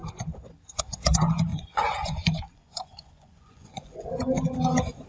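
Computer keyboard clicking in short, irregular runs of keystrokes as a line of code is typed. A few duller, low sounds come between the clicks.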